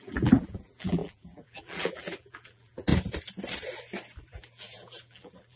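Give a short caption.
Irregular bursts of rustling and crinkling as the packaging of a superworm shipment is handled, with short quiet gaps between them.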